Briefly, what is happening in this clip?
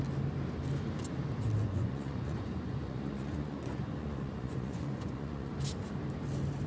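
BIC Round Stic medium ballpoint pen scratching on paper in many short strokes, drawing small squares. A faint steady low hum runs underneath.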